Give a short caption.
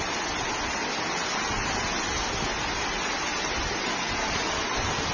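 Fast-flowing floodwater rushing through a street as a steady, even rush of water.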